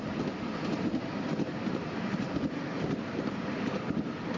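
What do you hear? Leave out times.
Wheels of a 5-inch gauge miniature railway train running on steel rail.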